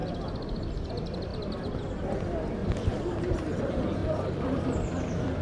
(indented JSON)
{
  "title": "Kapodistriou, Corfu, Greece - Kofineta Square - Πλατεία Κοφινέτας",
  "date": "2019-04-01 10:05:00",
  "description": "People are chatting. Cars passing through the square with supplies for the stores of the old town. The square is situated next to Agoniston Politechniou street.",
  "latitude": "39.62",
  "longitude": "19.92",
  "altitude": "15",
  "timezone": "Europe/Athens"
}